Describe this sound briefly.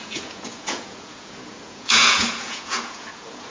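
Scattered knocks, taps and scrapes of hand tools and a plywood sheet being handled and set down on bare wooden floorboards, with soft rustling of marking and measuring between them.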